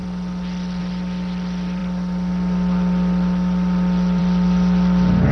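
Steady electrical mains hum: one low buzzing tone with a ladder of fainter higher overtones, holding level and cutting off just before the end.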